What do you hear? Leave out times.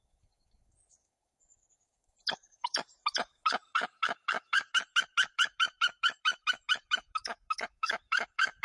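White-tailed eagle calling.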